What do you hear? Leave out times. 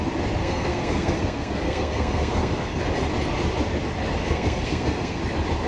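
Indian Railways passenger coaches of an express passing close at speed, their wheels running loudly and steadily over the rails.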